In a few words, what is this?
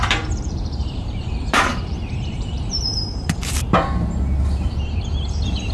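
buckets handled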